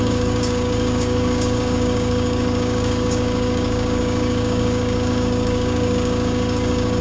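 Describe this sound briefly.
John Deere 675B skid steer's diesel engine running at a steady, unchanging speed.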